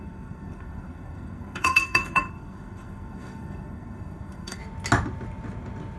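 Utensil clinking against a glass bowl of blended soup: a quick run of four ringing taps about two seconds in, then a single louder clink a little past the middle, with a few fainter knocks around it.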